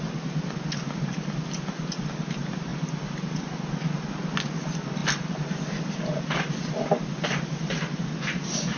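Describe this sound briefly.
Eating sounds from a bowl of malatang: chopsticks and a spoon clicking against a ceramic bowl, with chewing, over a steady low hum. The clicks come scattered.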